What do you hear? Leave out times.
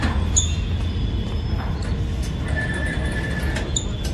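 Outdoor ambience.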